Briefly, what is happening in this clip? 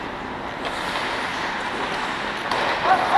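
Ice hockey play close to the goal: skates scraping and carving the ice, with occasional sharp clacks of sticks and puck.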